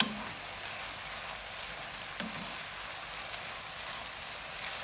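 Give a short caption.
Chicken pieces sizzling in oil and a little sauce in a nonstick wok as a spatula stirs them: a steady frying hiss with occasional sharp knocks of the spatula against the pan.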